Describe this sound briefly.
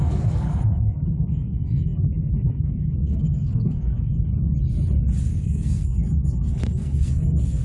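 Steady low rumble of an ITX-Saemaeul electric train running along the track, heard from inside the carriage.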